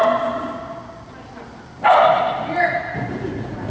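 A small agility dog giving high-pitched, drawn-out barks while running the course: one at the start, and another about one and a half seconds in.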